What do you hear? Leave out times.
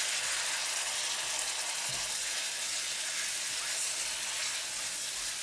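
Thick curry sauce sizzling steadily in a hot wok, with a few soft scrapes as it is stirred with a silicone spatula.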